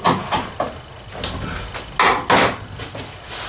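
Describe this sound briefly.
Wooden battens knocked and slid about on a fibreglass boat hull: a few sharp knocks.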